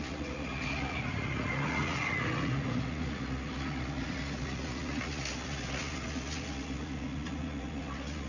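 Hyundai R80-7 mini excavator's diesel engine running steadily while the machine digs, with a brief whine falling in pitch about a half to two and a half seconds in and a few faint clicks.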